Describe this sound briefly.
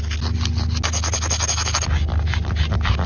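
Sidewalk chalk scraping across rough asphalt in quick, repeated strokes, over a steady low hum.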